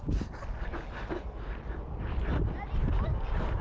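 Wind rumbling on the microphone, with faint voices in the background. No motor is running.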